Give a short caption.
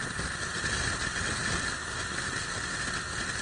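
Motorcycle travelling at steady expressway speed, its engine running under the rush of wind on the microphone. The noise swells and dips unevenly with a strong crosswind.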